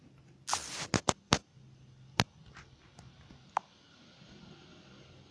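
Fingers tapping and handling a smartphone close to its microphone: a scattered run of about seven or eight sharp clicks and taps over the first four seconds, over a faint low hum.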